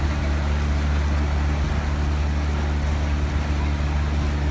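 Motorboat engine running steadily under way, a low even hum, over a constant hiss of water and wind past the boat.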